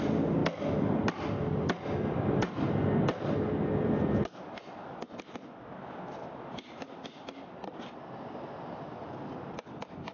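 Sharp hammer-like strikes about every two-thirds of a second over a loud steady din. This stops abruptly about four and a half seconds in, giving way to quieter, irregular clicks and taps of a metal pry tool working at the edge of a plastic mould of set cement.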